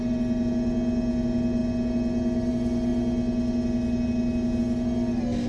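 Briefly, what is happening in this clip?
MAN Lion's City G CNG articulated bus standing with its engine running, giving a steady whine over a low hum.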